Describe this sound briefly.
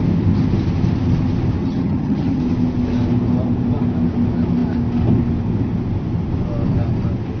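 Steady engine drone and road noise heard inside the cabin of a moving vehicle, with a small knock late on.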